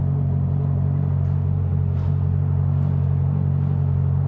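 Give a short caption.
Honda CBR650F's inline-four engine idling steadily, with no revving.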